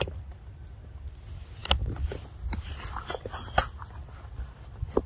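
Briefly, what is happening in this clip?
Rustling and snapping of leafy undergrowth underfoot: irregular crackles and sharp ticks.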